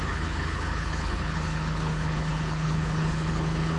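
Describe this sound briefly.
1993 BMW E36 325i's M50B25 2.5-litre straight-six, fitted with aftermarket headers and exhaust, heard from inside the cabin under way. Its pitch climbs.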